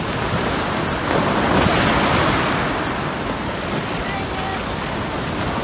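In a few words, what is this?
waves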